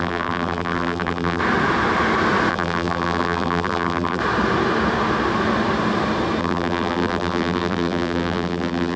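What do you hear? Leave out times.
Barcelona Metro Line 10 automatic train running into an underground station and braking to a stop.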